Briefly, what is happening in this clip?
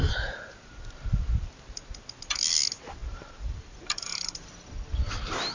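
Handling noise from a carp rod and reel on a rod pod.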